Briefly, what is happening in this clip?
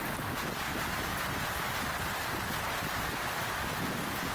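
Steady heavy rain hissing during a thunderstorm, with an uneven low rumble underneath.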